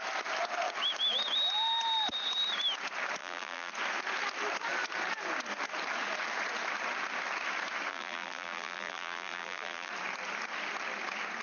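Audience applauding, a dense steady clapping that eases off a little near the end. About one and a half seconds in, a high held tone rises above the clapping for a second or two.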